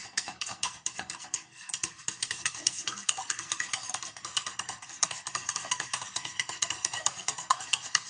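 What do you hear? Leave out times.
Eggs being beaten with a long ice-cream spoon in a white ceramic bowl: the spoon clinks against the bowl over and over in a quick, regular rhythm, through the slosh of the eggs, with a few brief pauses.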